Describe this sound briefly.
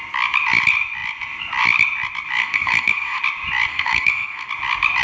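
A chorus of frogs croaking, many calls overlapping.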